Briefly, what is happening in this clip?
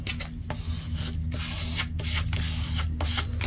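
Paper and card being handled, rubbed and pressed down on a craft mat.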